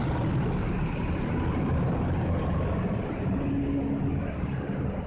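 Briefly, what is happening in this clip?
Vans and lorries driving onto a roll-on/roll-off ferry's vehicle deck, their engines making a loud, steady low rumble.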